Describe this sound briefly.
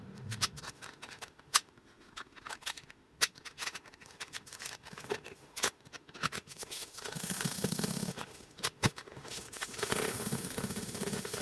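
Hand work on a small metal model car: scattered sharp clicks and knocks of parts and tools.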